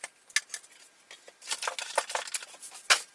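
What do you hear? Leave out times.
Small metal-cased embedded computers being lifted out of a cardboard box and set down on a table: cardboard rustling and scraping, with clicks and knocks of the metal cases against each other and the tabletop.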